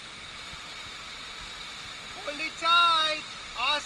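Steady rush of water pumped across an artificial surf-wave pool. About two and a half seconds in, a high voice calls out with one long, slightly falling cry, and a second short call comes near the end.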